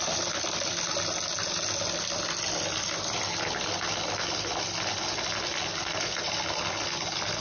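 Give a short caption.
Bath tap running into a filling bathtub, a thin stream splashing into foamy water.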